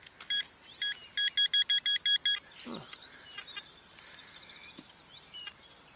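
Metal detector beeping over a metal target in a dug-out plug of soil: a few single short high beeps, then a quick run of them, about eight a second. A short falling sound follows.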